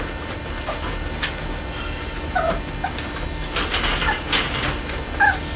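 Border Terrier puppy giving a few faint, short whimpers, with light clicking taps scattered among them, bunched in the second half.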